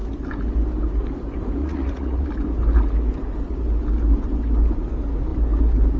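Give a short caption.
Low steady rumble of water around a small boat, with faint soft rustles and ticks as hands work a fish free of a nylon triple net.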